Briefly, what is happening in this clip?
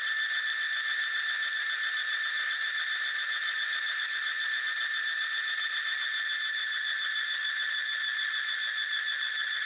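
Friction-testing machine running a metal sample in GM 5W40 Supreme Plus oil heated to 100°C, squealing loudly and steadily as the loaded contact rubs, metal on metal.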